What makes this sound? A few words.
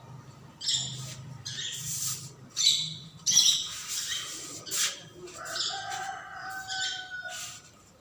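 bird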